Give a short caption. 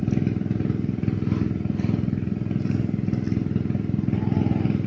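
A small engine running at a steady, even speed, a constant low drone with no revving.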